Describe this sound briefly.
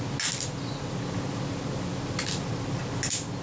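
Light metallic clicks and clinks from the small parts of a Kodak Retina IIIS camera body being handled and taken apart. A few single clicks come first.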